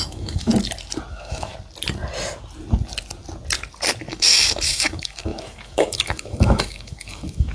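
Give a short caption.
Close-miked eating: chewing and crunching on barbecue buffalo chicken wings and seafood boil.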